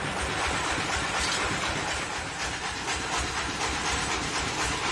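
Band sawmill machinery running steadily: a loud, continuous mechanical clatter and hum with a rapid low pulsing.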